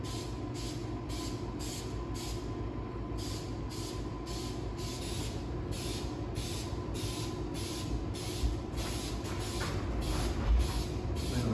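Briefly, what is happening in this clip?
Aerosol spray-paint can hissing in short bursts, one after another, as coats of paint go onto a spoiler wing. A steady hum runs underneath.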